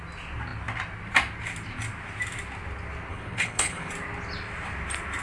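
Light plastic clicks and knocks as the rotary selector knob and the white plastic control-panel fascia of a Samsung washing machine are handled and the knob is pressed onto the panel. A few sharp clicks are spread through it, the loudest about a second in and a close pair about three and a half seconds in, over a low steady hum.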